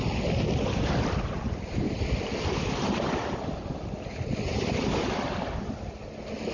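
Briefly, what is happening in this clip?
Small sea waves washing on a sandy beach, with wind buffeting the microphone.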